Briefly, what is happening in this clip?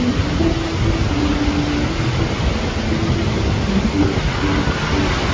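Steady low rumble of surf and wind on the microphone, with faint short pitched notes coming and going above it.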